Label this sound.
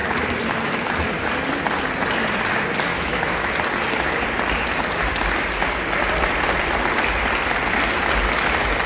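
audience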